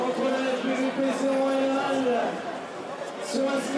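Stadium ambience of men's voices calling and talking across the pitch, with one long drawn-out call in the first half.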